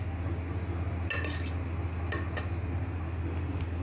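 A metal fork clinking against an earthenware cooking pot as vegetables are spread in it: one sharp clink about a second in, then two lighter ones.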